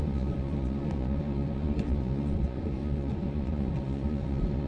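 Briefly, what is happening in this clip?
Airliner cabin noise while taxiing: the steady rumble of the aircraft rolling along the taxiway, with the engines' constant hum at taxi power.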